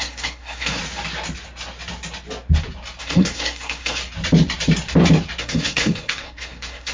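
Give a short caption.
Senior Maltese–Shih Tzu cross making small noises and shifting about while its matted tail hair is cut, with many short clicks of grooming scissors snipping.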